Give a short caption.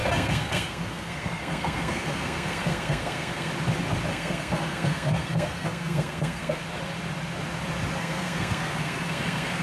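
LHB passenger coaches running at speed over the track: a steady low rumble from the wheels on the rails.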